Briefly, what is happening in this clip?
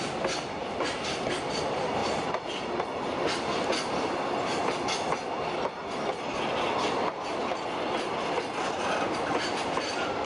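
JR Freight container wagons (Koki flat cars) rolling past close by, their wheels clicking over the rail joints with a continuous rumble.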